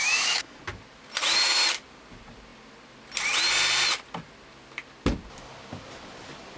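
Cordless drill driving mounting screws: three short runs, each a whine that rises in pitch and then holds steady. A few faint knocks follow.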